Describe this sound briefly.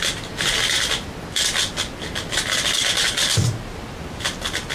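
Valk 3M plastic speed cube turned very fast in a 3x3 speedsolve.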